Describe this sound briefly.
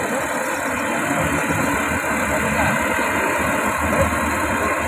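Yanmar AG600A combine harvester's diesel engine running steadily as the machine cuts rice.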